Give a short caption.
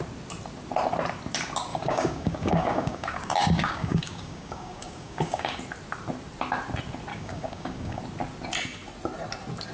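Close-miked mouth sounds of raw honeycomb being bitten and chewed.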